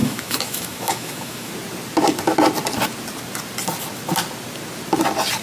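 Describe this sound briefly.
Paper cut-outs being handled and laid onto a card mock-up: faint scattered rustles, light taps and small clicks of paper.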